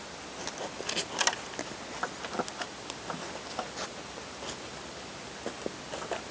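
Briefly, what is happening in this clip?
Gloved hands working parsley seedlings into loose potting soil in a plastic planter.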